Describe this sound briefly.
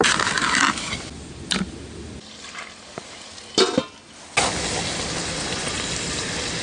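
A few sharp knocks and snaps.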